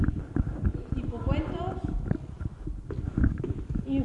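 Handling noise from a handheld camera being carried and tilted along bookshelves: a dense run of low knocks and rumble. A voice speaks briefly about one and a half seconds in.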